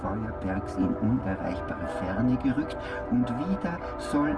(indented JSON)
{
  "title": "Berlin, Schlossplatz - sound installation, church bells",
  "date": "2010-09-04 15:05:00",
  "description": "sound installation at schlossplatz, wedding bells of nearby Berliner Dom. area of former Palast der Republik, location of the planned city palace. now here is nice grass and wooden catwalks, lots of space and great sights",
  "latitude": "52.52",
  "longitude": "13.40",
  "altitude": "44",
  "timezone": "Europe/Berlin"
}